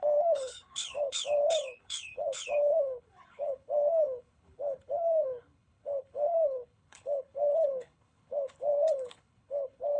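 Spotted dove cooing over and over in short-then-long pairs of low notes, about one pair a second.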